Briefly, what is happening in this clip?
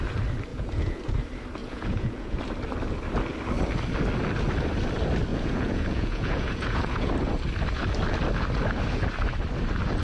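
Wind rushing over the microphone of a mountain bike moving fast down a trail, with the tyres crunching over loose dirt and short rattles from bumps.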